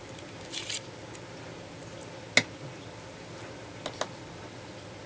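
Cardstock cut-outs being handled and pressed into place by hand: a short papery rustle about half a second in, one sharp tap near the middle, and two light clicks a little later.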